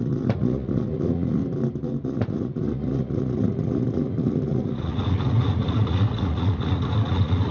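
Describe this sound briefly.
Mazda RX-7's naturally aspirated, peripheral-ported 26B four-rotor engine idling.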